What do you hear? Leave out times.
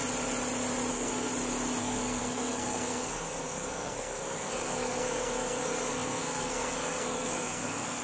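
Richpeace single-head computerized quilting machines running, their sewing heads stitching: a steady mechanical drone with several held tones and a high hiss.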